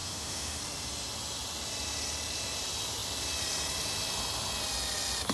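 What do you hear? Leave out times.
Cordless drill running steadily as it bores a drainage hole through the plastic wall of an old water butt, its motor whining over the hiss of the bit cutting plastic.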